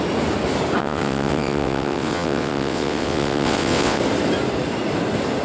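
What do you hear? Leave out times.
Freight train's autorack car-transporters and boxcars rolling past close by: a steady rumble and clatter of steel wheels on the rails.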